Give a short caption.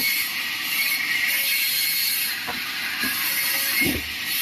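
Vertical bandsaw running and cutting timber: a steady high-pitched hiss of the blade in the wood, pulsing as each slab is fed through. A few short knocks of wood are heard along the way.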